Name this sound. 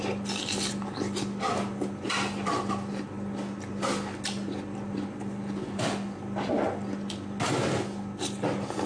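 spoon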